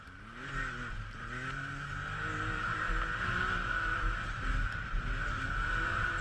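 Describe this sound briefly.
Can-Am Maverick X3 side-by-side's engine revving up and down under throttle off-road, heard from inside the open cab.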